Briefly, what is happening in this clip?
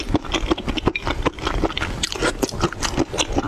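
Close-miked chewing and lip-smacking: a large chili-coated shrimp being bitten and chewed, with dense wet crackles and smacks that run on without a break.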